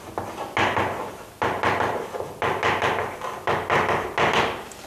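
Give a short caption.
Writing strokes tapping and scraping on a board, coming in quick clusters of ticks as each word is written, with short pauses between words.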